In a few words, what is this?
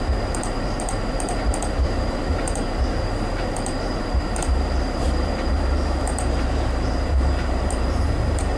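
typing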